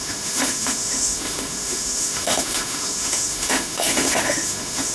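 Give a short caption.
A head gasket being lifted off a Ford flathead V8's cast-iron block, giving a few scattered light metallic clicks and taps.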